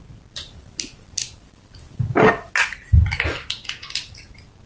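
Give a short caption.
Plastic Lego bricks clicking and snapping together as small pieces are pressed onto a model, with a few dull knocks of the model on a wooden tabletop. The clicks are scattered and irregular.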